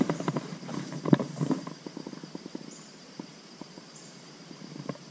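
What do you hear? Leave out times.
Spinning rod and reel handled through a cast.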